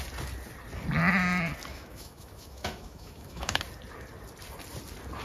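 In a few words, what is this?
sheep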